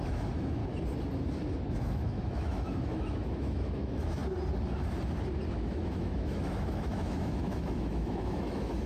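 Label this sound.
freight train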